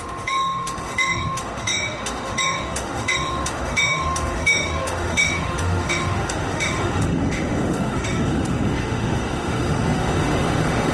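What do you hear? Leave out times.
A train running past on the BNSF Chicago Sub.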